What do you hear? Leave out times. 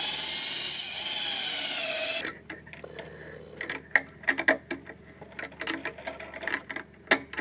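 Cordless drill boring into a timber beam, its motor pitch wavering under load.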